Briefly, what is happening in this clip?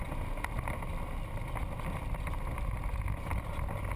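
Off-road vehicle's engine running steadily as it drives over a bumpy dirt trail, picked up by a hood-mounted action camera. Frequent small knocks and rattles run through it.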